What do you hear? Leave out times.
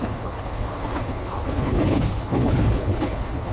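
Passenger train coaches running on the track, heard from an open coach doorway: a steady low rumble with the clickety-clack of wheels knocking over rail joints.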